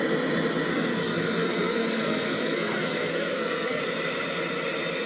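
Steady hiss-like noise with a few faint held tones running under it.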